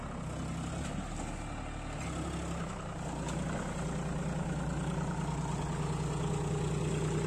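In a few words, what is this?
tractor engine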